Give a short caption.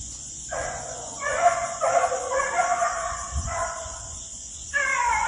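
A pack of beagles baying as they run a rabbit track, several hound voices overlapping.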